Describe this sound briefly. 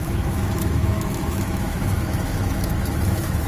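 Takoyaki batter sizzling on a hot takoyaki plate: a steady crackling hiss over a low hum.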